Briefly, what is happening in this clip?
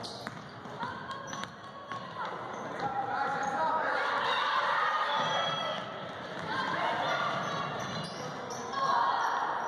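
Basketball game sound in a large gym: a ball bouncing on the hardwood court, with players and spectators calling out and chattering throughout.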